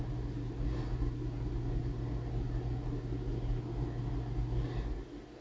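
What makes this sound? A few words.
motor hum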